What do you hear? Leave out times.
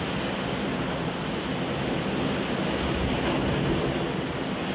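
Heavy storm surf breaking and washing around a breakwater, a steady rushing roar that swells and eases, with wind buffeting the microphone. A few louder thumps stand out.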